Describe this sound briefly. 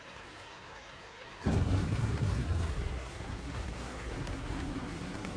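Rain in an open jeep, a steady hiss.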